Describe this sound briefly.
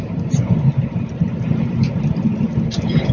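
Steady low road and engine noise inside a moving car's cabin on a rain-wet highway.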